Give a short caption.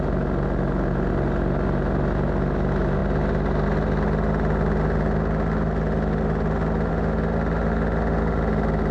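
Paramotor engine and propeller running steadily in flight, a loud, even drone.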